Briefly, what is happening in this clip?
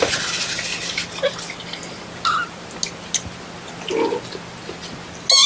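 Young kittens, about three and a half weeks old, mewing: several short high-pitched cries.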